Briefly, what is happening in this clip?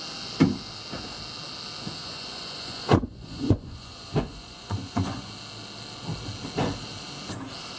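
Gen 4 Prius engine being spun over by the hybrid system on its first test start, with its ignition coils still unplugged, to build oil pressure.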